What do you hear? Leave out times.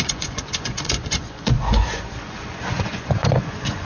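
Light metallic clicks and clinks of a steel mounting bar and its bolts being handled and fitted by hand.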